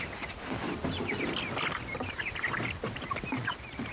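Young hens clucking faintly in short, scattered calls.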